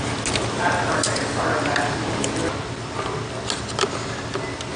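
Small hand tool and fingers working a thin red wire: about six short, sharp clicks spread through, with faint rustling between.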